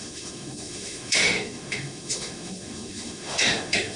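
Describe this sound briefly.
Metal wire cage door and its slide-bolt latch clinking and rattling as a cat paws at the bolt.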